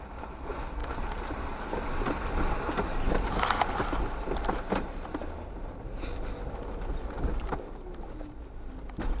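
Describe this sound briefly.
A 4x4 crawling slowly over a rocky, snowy trail: a steady low engine-and-drivetrain rumble, with scattered knocks as the tyres and suspension go over rocks.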